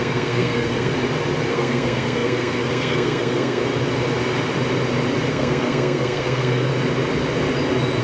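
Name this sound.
freight train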